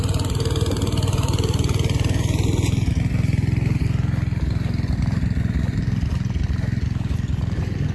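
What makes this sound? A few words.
snowblower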